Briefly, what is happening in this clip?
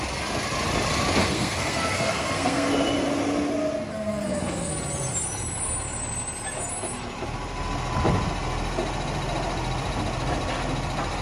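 Iveco side-loader garbage truck's diesel engine running while its automated arm lifts, tips and lowers wheelie bins: a hydraulic whine that rises and falls as the arm moves, with a few sharp knocks and brief high squeals from the mechanism.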